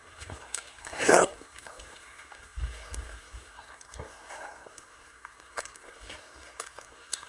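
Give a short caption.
Close-miked eating sounds: fingers squishing and mixing rice with dal and jackfruit curry on a plastic plate, and wet chewing, made up of many small clicks and smacks.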